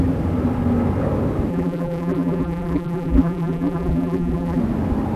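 Thunderbolt outdoor warning siren sounding during a signal test: faint wavering tones over a steady low rumble.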